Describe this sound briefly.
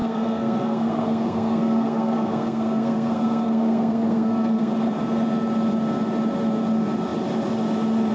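A narrow-body airliner's twin turbofan engines running at taxi idle, a steady loud rush with whining tones.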